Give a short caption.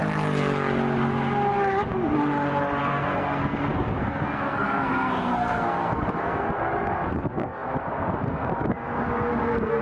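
A stream of sports-car racing cars running past one after another, their engines loud and continuous.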